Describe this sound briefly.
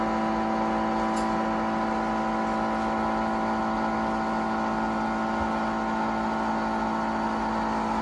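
Electric pump motor running with a steady hum.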